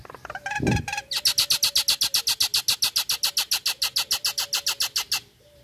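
Common myna giving a fast, even rattling chatter of about nine harsh notes a second for about four seconds, which stops abruptly. It is preceded by two low thumps and a few short whistled notes.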